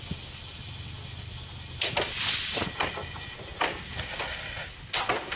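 The VHS deck of a Sony SLV-D350P DVD/VCR combo: a steady low hum while it runs, then about two seconds in a sharp click, followed by several more clicks and clunks from its tape mechanism as the deck goes to stop.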